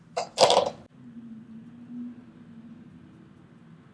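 A woman's short breathy vocal sound, like a sharp exhale, half a second in, followed by a faint low hum held for about two seconds.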